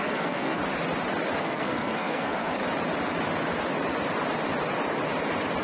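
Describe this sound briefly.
Stream water rushing steadily, a constant unbroken sound of flowing water.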